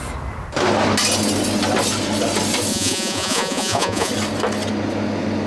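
Commercial pizza-kitchen clatter at a deck oven: scattered metal clinks and knocks over a steady hum and hiss, starting about a second in.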